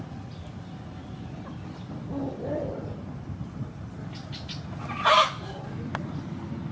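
Chicken calls in the background, with one short, loud call about five seconds in.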